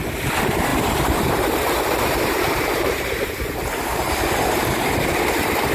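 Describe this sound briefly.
Small sea waves breaking and washing up over sand.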